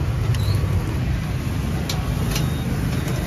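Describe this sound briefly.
A steady low rumble of street traffic and machinery.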